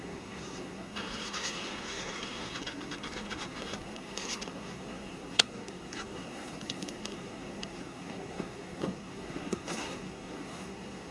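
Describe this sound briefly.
Savannah monitor's claws scratching and tapping on a hard plastic tub floor in short bouts, with scattered sharp clicks over a steady low hum.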